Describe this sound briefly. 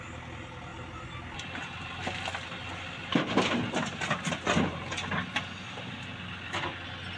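Diesel engines of a JCB 3DX backhoe loader and a Swaraj tractor running steadily.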